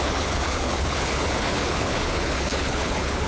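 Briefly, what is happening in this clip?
Ocean surf washing over rocks, with wind rumbling on the microphone.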